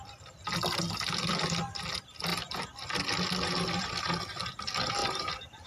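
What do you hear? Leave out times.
Diesel fuel poured from a plastic jerrycan into a glass bottle, trickling and glugging in uneven spurts with short breaks.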